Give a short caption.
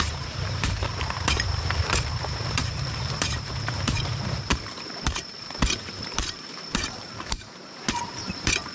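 A hoe chopping into dry, clumpy soil.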